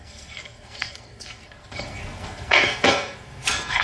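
A metal spoon stirring sauce in an Instant Pot's stainless steel inner pot: a quiet start, then swishing with sharp clinks of the spoon against the pot, the loudest two a little under three seconds in.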